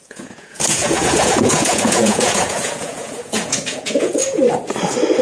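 Pigeon cooing in a small room: low, wavering coos in the second half, after a couple of sharp knocks and rustling near the start.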